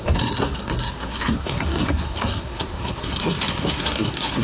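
Stainless-steel pumpkin carving knife sawing through a pumpkin's rind: a run of short, irregular crunching strokes, with a sharper snap just after the start.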